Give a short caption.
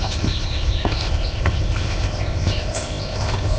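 Footsteps on a dirt path, a run of irregular soft crunches and clicks over a low steady rumble.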